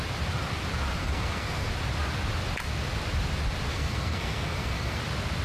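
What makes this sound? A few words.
wind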